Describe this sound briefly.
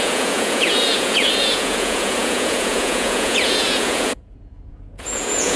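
Small birds chirping in short, repeated high trills over a steady hiss of background noise.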